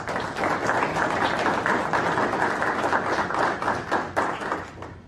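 Audience applauding, the clapping swelling about half a second in, holding, then dying away about five seconds in.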